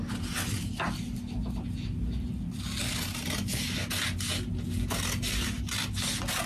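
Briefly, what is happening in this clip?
Scissors cutting through a sheet of paper, a faint run of short, irregular snips with some paper rustling as the sheet is handled.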